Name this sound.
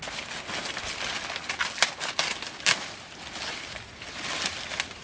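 dry leaves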